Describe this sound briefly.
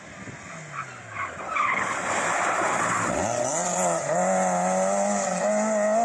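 Rally cars driven hard on a stage, one after another: each engine revs up and drops back through the gear changes, with tyres skidding and squealing. Each car's sound cuts off suddenly.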